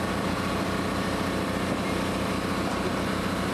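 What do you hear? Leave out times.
An engine running steadily at idle, with a fast even pulse throughout.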